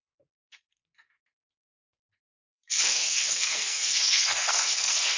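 Compressed-air blow gun on a shop air hose blasting dirt off a chainsaw part, starting abruptly about three seconds in as a loud, steady hiss. Before it come only a few faint clicks.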